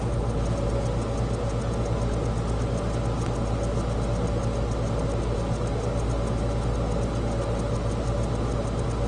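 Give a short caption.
Steady low mechanical hum with a few faint steady tones over it and a couple of faint ticks.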